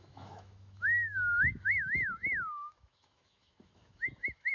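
A person whistling to drive calves along, in two runs of swooping up-and-down notes: the first about half a second in, the second from about halfway on. A few short dull knocks sound underneath.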